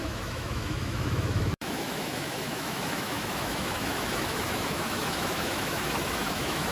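A steady low hum for about two and a half seconds, broken by an abrupt cut, then the even rush of fast-flowing river water.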